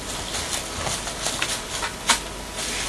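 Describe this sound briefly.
Thin clear plastic wrapper crinkling and rustling as a kitten bats and pounces on it: faint, irregular crackles with a few sharper snaps.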